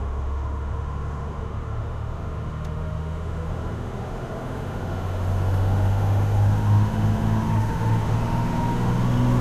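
12-valve Cummins inline-six turbo diesel in a Dodge Ram pickup, running under load on a chassis dyno with methanol injection. It gets louder about five and a half seconds in, its note climbing, with a thin high whine rising in pitch over the first half.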